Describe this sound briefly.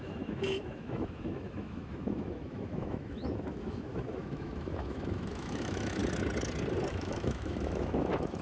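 Wind rushing over the microphone of a moving Honda Activa scooter, with the scooter's engine and tyre noise running steadily underneath while cruising along the road.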